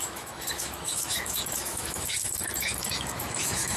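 A Cavalier King Charles spaniel making a few faint, brief whimpers, with scattered light ticks and jingles.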